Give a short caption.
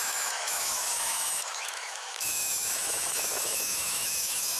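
Cordless drill boring into concrete, a high motor whine with a grinding hiss.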